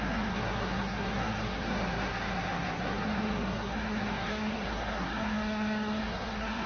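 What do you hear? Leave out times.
John Deere 4310 compact tractor's three-cylinder diesel engine being started with the key.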